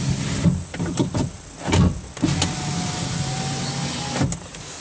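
Volvo S80 power window motor and regulator driving the door glass, its slider freshly replaced and greased. The motor runs, stops with a few clicks and a knock, then runs again and stops with a click near the end.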